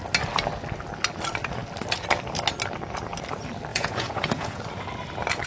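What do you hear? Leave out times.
A long metal spatula stirring beef trotter pieces in an aluminium pot.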